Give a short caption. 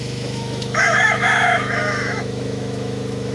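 Penned game roosters crowing.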